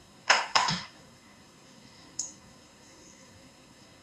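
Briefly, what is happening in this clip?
A few short clicks and knocks over near silence, from sliced eggplant being laid in layers in a dish.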